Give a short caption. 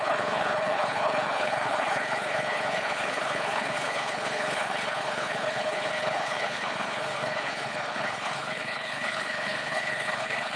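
Petrol-engined cultivator running steadily under load, its Laplosh vertical tines churning damp soil.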